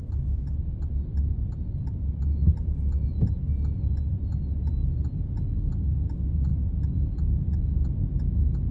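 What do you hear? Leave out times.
Car driving on the road, heard from inside the cabin: a steady low rumble of engine and tyre noise.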